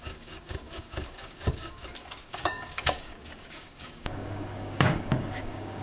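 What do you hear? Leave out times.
Knife slicing through sausage onto a wooden cutting board, a run of irregular knocks as the blade meets the board.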